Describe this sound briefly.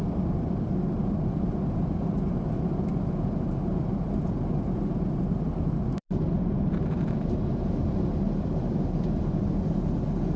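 Steady low drone of an Airbus airliner's engines and airflow in cruise, heard inside the cabin at a window seat over the wing.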